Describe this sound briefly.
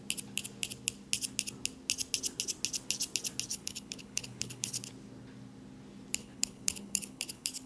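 Thin metal tools clicked and scraped against each other close to the ear as an ASMR trigger.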